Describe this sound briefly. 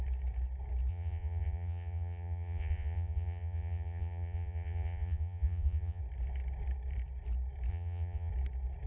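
Steady heavy rumble of a fatbike riding over a snow-covered gravel road, carried through a handlebar-mounted camera, with many small ticks and clicks.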